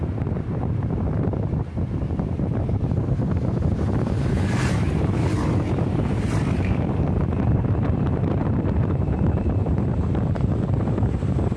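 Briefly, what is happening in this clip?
Motorbike riding along a road, with wind rushing over the microphone over the engine's running.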